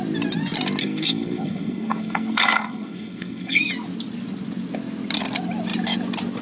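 Steel parts of a disassembled excavator hydraulic swing motor clinking against each other and the housing as they are handled: scattered sharp metal clinks, the loudest about two and a half seconds in, and another few between five and six and a half seconds.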